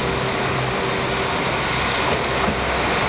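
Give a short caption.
A passenger train moving through a station: a steady low hum.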